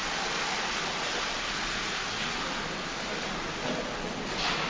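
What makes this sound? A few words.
pouring fudge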